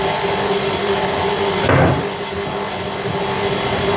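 KitchenAid Artisan stand mixer running steadily, its whisk whipping egg whites into meringue, with a single sharp knock about one and a half seconds in.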